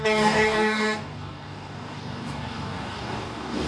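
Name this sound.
truck horn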